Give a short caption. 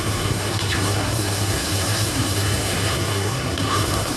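A wooden spoon stirring beef chunks and spice paste in an enamelled cast-iron pot over a gas flame, with a faint steady sizzle and a few sharp knocks of the spoon against the pot.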